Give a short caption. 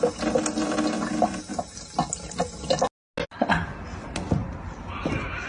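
Kitchen mixer tap running a thin stream of water into a sink, with scattered small splashes and clicks.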